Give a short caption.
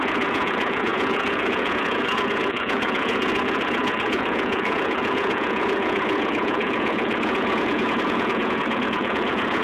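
Fordson Major tractor engine running steadily while driving, heard loud and close from the driver's seat.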